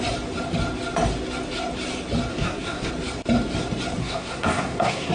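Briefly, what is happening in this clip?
Wooden spatula stirring and scraping spice powders through frying onion-tomato masala in a nonstick pot, with a low sizzle.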